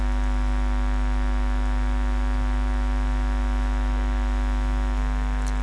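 Steady electrical mains hum: a low drone with fainter steady tones stacked above it, unchanging.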